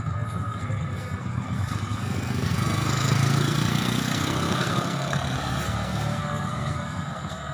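A vehicle engine passing on the street, its rumble growing to loudest about halfway through and then fading, over a steady street hiss.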